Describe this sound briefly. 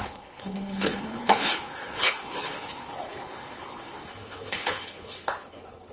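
Chef's knife chopping raw salmon on a wooden cutting board: a few separate knocks.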